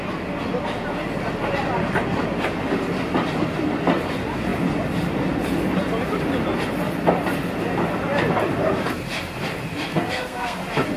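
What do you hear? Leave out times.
Steam-hauled railway coach running along the track, with a steady rumble and irregular clicking of the wheels over the rail joints, heard from inside the coach.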